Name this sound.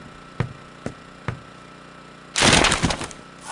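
knocking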